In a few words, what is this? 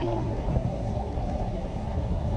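water splash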